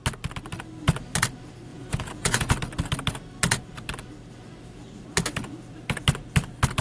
Saint-Nazaire, France - La Tribu par Céleste
Le son des claviers représente pour moi l'ambiance de la Tribu. Une ambiance studieuse ! Céleste, Radio La Tribu.